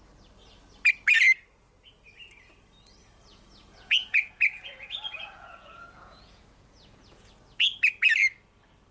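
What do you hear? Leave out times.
Red-whiskered bulbul singing.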